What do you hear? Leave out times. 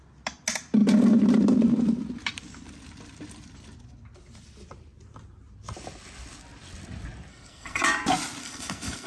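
A heavy thump as a bucketful of watermelon rind cubes is tipped into a large aluminium pot.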